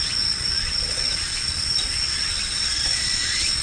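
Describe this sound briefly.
Insects trilling steadily on one high pitch, with a few short rapid chirps from another insect, over a faint low outdoor rumble.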